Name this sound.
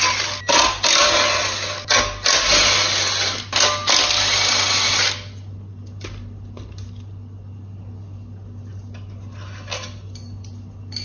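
power driver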